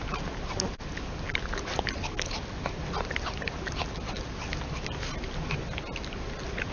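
European badger foraging close to the microphone with its nose in the grass: sniffing and chewing, with many small crackles and clicks of rustled vegetation over a steady hiss. There is a brief gap about half a second in, then the sound comes back louder.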